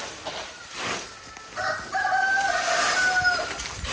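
A rooster crowing once, a single call of about two seconds starting a little before the middle.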